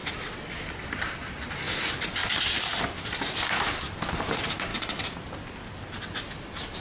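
Pages of a paper instruction manual rustling as they are leafed through, in a few short flurries, the sharpest about three and a half seconds in.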